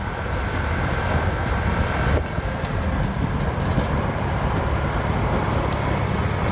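A vehicle travelling along a road: steady, loud engine and road noise, with light rapid clicks or rattles throughout.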